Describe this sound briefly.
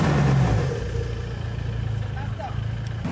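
Toyota Hilux pickup's engine working hard as the truck drives through deep mud, with its tyres churning.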